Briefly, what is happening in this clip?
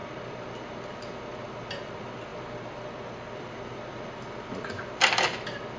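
Small fly-tying scissors snipping feather-fiber ends on a fly: a few faint, sharp clicks over a steady low hum.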